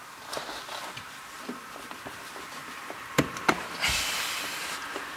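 Hands working plastic trim clips and wiring at a car's door sill: scattered small plastic clicks, two sharp clicks about three seconds in, then a short rustle.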